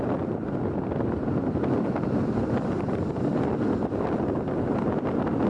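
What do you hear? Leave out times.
Strong wind buffeting the microphone, a steady, loud, low rumble with no let-up.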